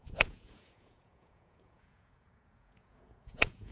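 Two iron shots about three seconds apart, each a short swish of the swing followed by the sharp click of a Mizuno JPX 923 Hot Metal iron striking a golf ball off turf.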